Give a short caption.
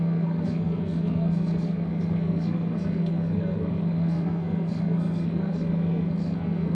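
Steady drone inside an airliner cabin parked at the gate, with one strong, constant low hum under a wash of air noise, and passengers' voices murmuring indistinctly.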